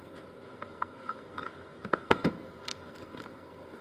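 Light rustling and small clicks of a paper filter and plastic coffee gear being handled and fitted together, with two sharper clicks about halfway through.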